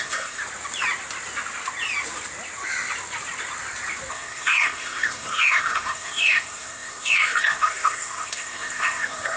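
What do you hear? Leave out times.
A flock of month-old broiler chickens in a poultry shed, many birds calling at once with short, falling peeps and clucks.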